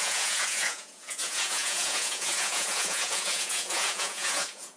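Loud rustling and rubbing as keepsakes are handled and packed in a box, in two long stretches with a short break about a second in.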